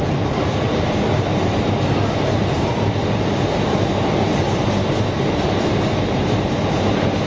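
Indoor skydiving vertical wind tunnel running at flying speed: a steady, loud rush of air with a low hum from the tunnel's fans, unchanging throughout.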